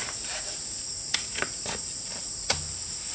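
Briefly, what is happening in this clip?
Plasterer's trowel scraping and tapping on freshly applied cement render, in irregular short strokes, some drawn out into longer scrapes. Behind it runs a steady high-pitched drone of insects.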